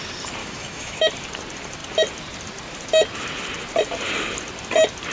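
Metal detector beeping as its search coil is swept back and forth over the ground: six short single-tone beeps, about one a second, signalling a buried metal target under the coil.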